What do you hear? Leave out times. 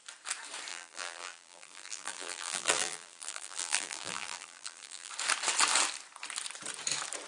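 Clear plastic wrapper on a large joint of beef crinkling and rustling in irregular bursts as a knife cuts through the wrapped meat and hands pull the plastic back.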